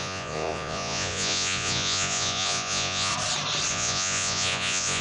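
A run of short, scratchy rubbing strokes, a few a second, over a faint steady hum.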